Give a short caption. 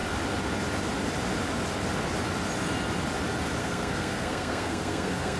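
Steady rushing noise with a faint, thin high whine running through it.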